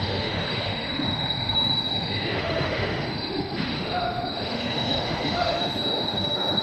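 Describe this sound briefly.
ALLES ALPD1540 high-speed CNC plate drilling machine running and drilling metal plate.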